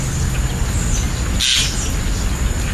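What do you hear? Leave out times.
European starlings feeding and giving short, scattered chirps.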